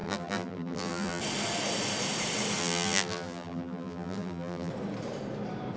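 A handheld power screwdriver runs for about two seconds with a steady high whine and stops with a sharp click. Light clicks of parts and tools come before and after, over a steady low hum of the assembly hall.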